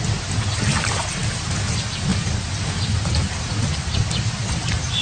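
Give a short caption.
Light water splashing and sloshing as a dog wades in a shallow pond, over a steady low rumble.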